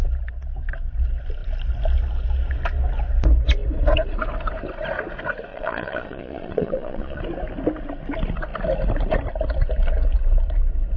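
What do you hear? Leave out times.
Underwater sound through a GoPro's waterproof housing: a loud, muffled low rumble of moving water with gurgling and occasional clicks. It opens with a splashy burst as the camera goes under.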